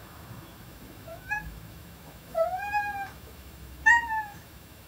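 Domestic cat meowing three times: a short faint mew, then a longer meow that rises and falls, then a short one.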